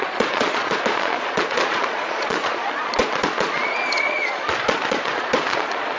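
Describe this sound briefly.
Fireworks display: aerial shells bursting overhead in a rapid, irregular string of sharp bangs over a steady crackling haze.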